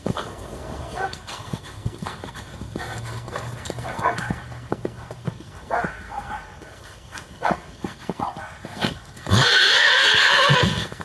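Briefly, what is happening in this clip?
Appendix Quarter Horse running loose on an arena's dirt, with irregular hoofbeats throughout.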